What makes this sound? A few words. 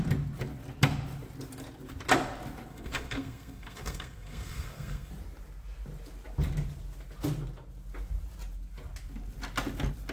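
suspension railway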